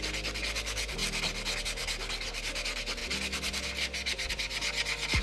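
White nail buffer block rubbed quickly back and forth over a gel top-coated acrylic nail, a fast, even run of dry scuffing strokes. This is buffing the shine off the top coat so that further nail art will stick.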